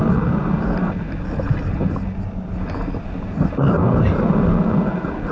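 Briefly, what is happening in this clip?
A man's straining voice and breathing in three bouts as he pushes himself backward on his belly through a low cave crawlway, over the rustle and scrape of his body and clothing on the dirt floor.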